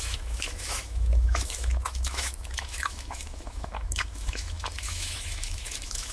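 Close-up eating sounds of a soft bun being bitten and chewed, with scattered short crinkles and clicks from the plastic wrap handled in gloved hands.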